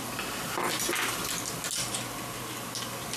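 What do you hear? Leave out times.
A few light, irregular clicks and clacks of alligator-clip leads and a plastic breadboard being handled and clipped together on a wooden tabletop, over a faint steady hum.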